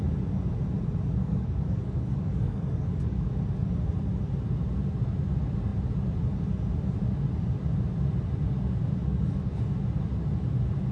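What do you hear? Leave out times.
Steady low rumble inside the cabin of an Embraer E175 regional jet, its twin turbofans running, holding at an even level without rising or falling.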